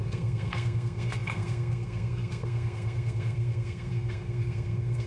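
Fork cutting into meatloaf in a frozen-dinner tray, with a few faint clicks of the fork against the tray in the first three seconds, over a steady low hum.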